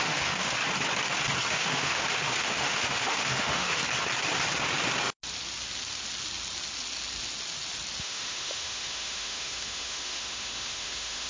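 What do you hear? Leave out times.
Hail pelting a corrugated translucent patio roof in a dense clatter.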